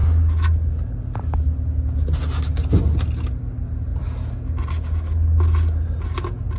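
Light scraping and small clicks of fingers turning a loosened sump plug out of a Triumph Stag's oil pan, with one clearer tick about two and a half seconds in, over a steady low hum.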